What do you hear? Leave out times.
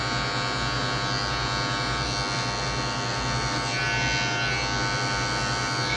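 Electric hair clipper running with a steady buzz as its blade cuts short hair on the side and back of a head.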